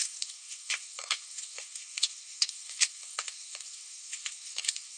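Makeup compacts and bronzer cases being set down and shuffled into place on a tabletop: a run of light, irregular clicks and taps.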